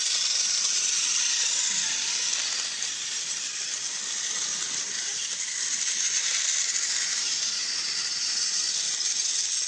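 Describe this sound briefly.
Motorized toy train running on plastic track: a steady rattling clatter of small wheels and track joints with many fine clicks.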